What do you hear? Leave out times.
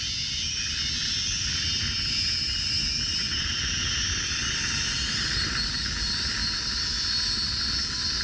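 Zip-line trolley pulleys running fast along the steel cable, a steady high whine, over heavy wind rushing on the microphone.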